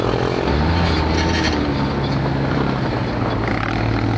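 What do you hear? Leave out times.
Onboard sound of a quad bike (ATV) ridden on a dirt track: its engine's revs rise and fall through the corners and straights.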